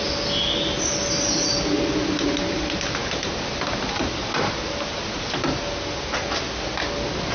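Scattered light clicks and knocks of hands working on hoses and plastic parts in a car's engine bay, with two louder knocks midway. A few faint bird chirps near the start.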